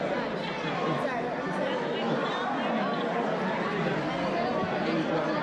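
Many people talking at once: a steady babble of overlapping voices in a large hall, with no single voice standing out.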